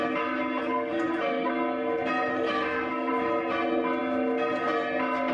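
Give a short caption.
A ring of three English church bells rung full circle, tenor about 6 cwt, struck one after another in a continuous round-like pattern. The bells are slightly out of tune with one another.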